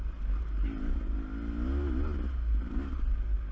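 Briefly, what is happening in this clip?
Beta 300RR two-stroke enduro motorcycle engine revving up and down over and over as it is ridden along a trail, over a heavy low rumble.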